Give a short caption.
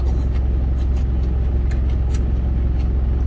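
Steady low drone of a truck's engine idling, heard inside the cab, with scattered faint clicks and smacks of chopsticks and chewing.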